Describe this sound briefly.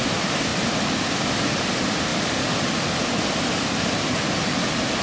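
Waterfall: a forest stream pouring over rocks as white water, a steady, loud rush.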